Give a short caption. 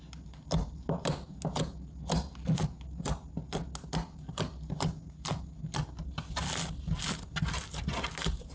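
Hands kneading and folding thick slime with soft crackling squishes.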